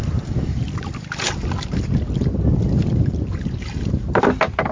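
Wind rumbling on the microphone while hands work in shallow muddy water inside a waterlogged wooden boat, with a sharp splash about one and a half seconds in and a quick run of splashes near the end.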